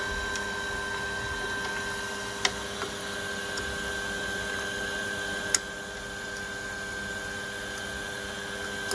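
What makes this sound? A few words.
machine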